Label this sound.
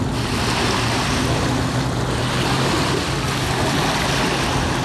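lake waves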